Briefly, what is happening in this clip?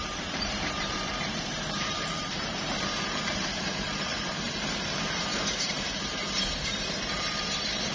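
Diesel engine of a Cat crawler bulldozer running steadily under load as it pushes soil.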